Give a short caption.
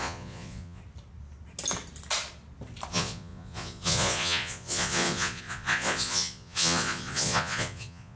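Thin sheet ice over shallow water being broken up: a long, irregular run of sharp cracks and crunches, with loose shards clinking.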